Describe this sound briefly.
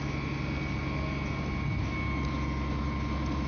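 Mack LEU garbage truck with a McNeilus Pacific front-loader body running.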